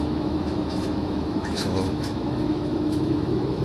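Steady hum inside an electric multiple-unit train carriage, with a faint steady tone running through it. A sharp click comes near the end as a hand takes hold of the connecting door's handle.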